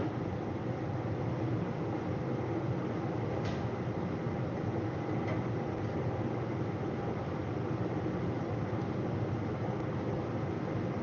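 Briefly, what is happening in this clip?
Kitchen range hood's extractor fan running with a loud, steady rushing noise.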